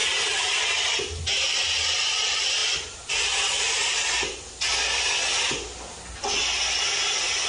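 Pressurised spray hissing in repeated bursts, each starting abruptly and lasting a second or more, with short pauses between.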